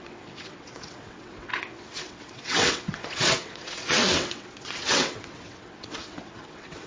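Packing tape being ripped off a cardboard box: a few faint crackles, then four short, loud tearing rips between about two and a half and four and a half seconds in.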